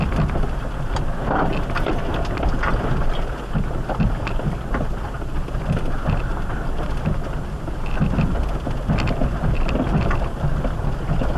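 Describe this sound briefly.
A four-wheel-drive SUV crawling a rough dirt and rock trail: the engine runs low and steady under a constant crunch of tyres on gravel and rock, with scattered knocks and bumps.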